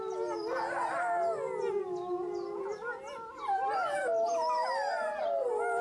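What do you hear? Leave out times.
Wolves howling in chorus, many long gliding howls overlapping one another.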